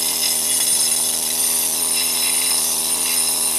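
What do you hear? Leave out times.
Electric angle grinder grinding the edges of plasma-cut 3/16-inch steel patch plates, bevelling them for welding: a steady whine with the rasp of the disc on metal.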